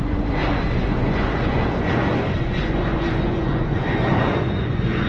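Lockheed C-5 Galaxy's four turbofan engines at takeoff power as the aircraft climbs out after lift-off: a steady, dense jet engine noise.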